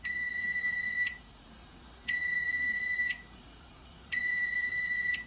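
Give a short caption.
Microwave oven's end-of-cycle signal.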